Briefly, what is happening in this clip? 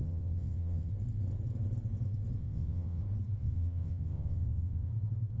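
Ford Coyote 5.0 V8 idling through long-tube headers, a 3-inch X-pipe and Magnaflow mufflers, heard from the exhaust. The idle has a steady, low, fast flutter, the lope of a ghost cam tune.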